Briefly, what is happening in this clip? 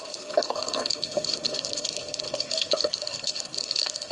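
Underwater ambience on a rocky seabed, recorded through a camera housing: a steady crackle of tiny clicks over a faint hum.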